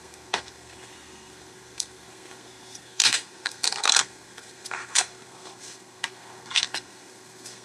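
Sparse small clicks and taps of a smartphone's flex-cable board-to-board connectors being pried off and handled, the loudest a quick pair a little over three seconds in.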